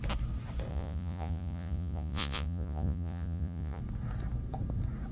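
Jindo dog gnawing and chewing a treat held between its paws: scattered small clicks and scratchy crunches, with a sharp double click about two seconds in, over a steady low hum.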